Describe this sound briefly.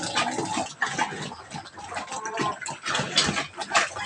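Chickens clucking and a rooster crowing, over a pregnant sow eating water-soaked feed from a concrete trough with many short wet clicks.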